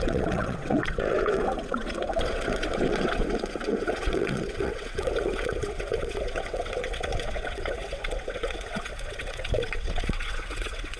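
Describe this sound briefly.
Muffled water sounds picked up by a camera held underwater while snorkeling: gurgling and bubbling with scattered small ticks.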